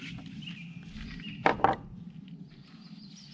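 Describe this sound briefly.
Birds singing, with a few sharp knocks and clicks from things handled on a camp table.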